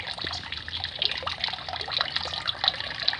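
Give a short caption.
Small pond fountain jet splashing and trickling steadily back onto the surface of a garden pond, with many small droplet patters.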